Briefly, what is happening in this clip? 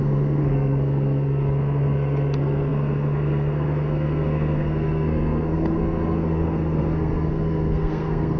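Mercedes CL 600 V12, tuned by RENNtech, idling steadily through its exhaust.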